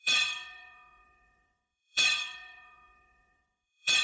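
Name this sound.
chime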